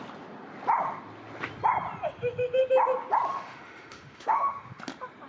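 A dog barking, short repeated barks roughly once a second, with a few sharp clicks between them.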